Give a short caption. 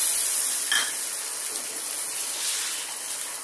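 Water poured into a hot pan of fish curry sizzling.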